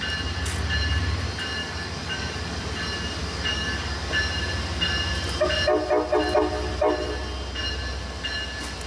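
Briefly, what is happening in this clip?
MBTA commuter rail diesel locomotive rumbling as it pulls its train along the platform.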